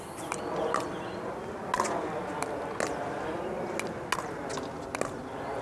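A plastic pickleball knocked back and forth in a short net exchange: sharp, hollow pocks off the paddles and court, about one a second.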